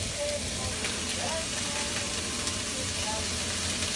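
Onions and red peppers sizzling steadily in a frying pan over raised heat.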